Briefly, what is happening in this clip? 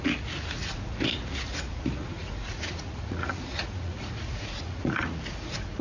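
Serrated rib tool scraping over the clay surface of a pinch pot in short, irregular strokes, a soft scratching with scattered sharper ticks, over a steady low hum.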